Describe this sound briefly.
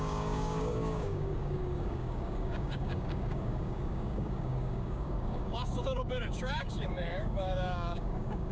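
Camaro SS V8 heard from inside the cabin, running steadily at a cruise.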